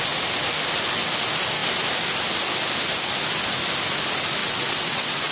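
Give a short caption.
General Electric J79 axial-flow turbojet engine running steadily on a test stand: a loud, unchanging jet roar with a strong high-pitched hiss.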